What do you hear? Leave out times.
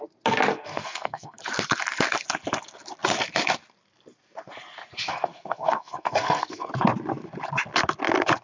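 A 2017 Contenders Optic football hobby box being torn open and handled.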